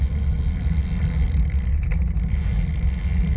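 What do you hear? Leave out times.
Steady wind rumble buffeting the microphone of a camera moving along a path.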